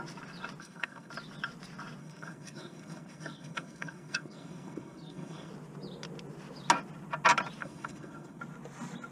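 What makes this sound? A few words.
impact wrench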